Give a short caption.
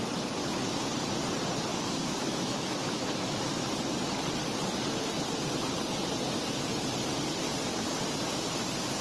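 A mass of gravel and cobblestones sliding and pouring off a barge, making a steady, even rush of noise with no single knocks standing out.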